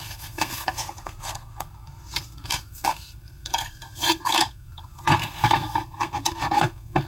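Plastic spiral art toy and paper being handled: the toothed plastic frame is closed down over a sheet of paper and pressed into place, giving irregular light clicks and knocks with some paper rustling, the loudest knocks about four and a half to six and a half seconds in.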